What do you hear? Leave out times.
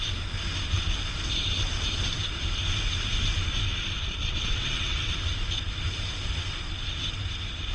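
Wind rushing over the microphone of a camera on a moving motorcycle: a steady low rumble with a hiss above it, the bike's running sound buried underneath.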